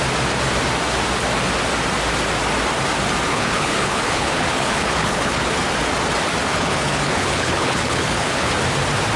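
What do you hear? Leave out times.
Rain storm: steady falling rain, an even hiss without a break.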